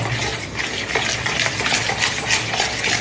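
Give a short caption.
Spoon stirring a mixture in a bowl.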